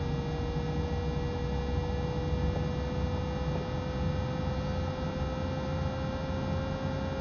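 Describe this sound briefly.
Steady low background hum from a running computer, with a faint thin whine that rises slowly in pitch throughout.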